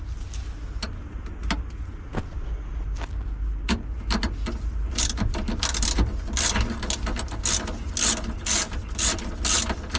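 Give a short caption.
Hand socket ratchet clicking as a 10 mm battery terminal nut is tightened.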